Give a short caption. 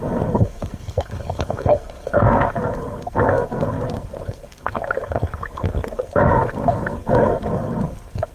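Muffled underwater noise heard through a camera's waterproof housing: irregular water sloshing and dull knocks.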